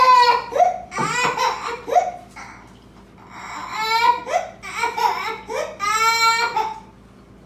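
Young child crying in several high-pitched bouts with short gaps between them, taken for a fake cry.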